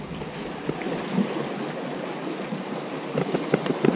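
Choppy water lapping with wind buffeting the microphone, and a quick run of short clicks and splashy ticks near the end.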